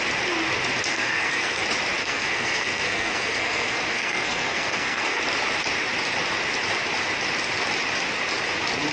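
Steady rain falling on wet paved ground, an even hiss with a few sharper drop ticks.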